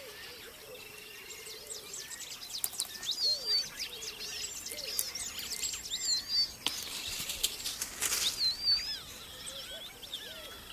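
Wild birds chirping and calling over a faint steady hiss: many short, high whistled chirps and slides, with some lower wavering calls in the first few seconds.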